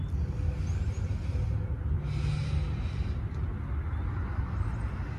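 Steady low rumble of traffic on a nearby highway.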